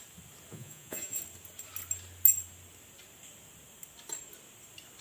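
A few sharp metallic clinks and taps as ground rice paste is scraped and tapped out of a steel mixer-grinder jar into a steel bowl, the loudest about two seconds in.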